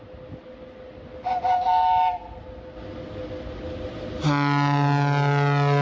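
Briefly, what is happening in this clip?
VL80S AC freight electric locomotive sounding its horns in greeting: three short, higher two-note toots (the first one stuttering).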